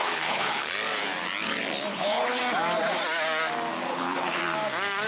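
Several 250cc motocross bikes racing, their engines revving up and down through throttle blips and gear changes, several pitches overlapping.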